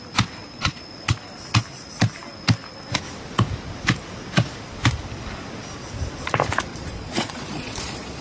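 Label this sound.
chopping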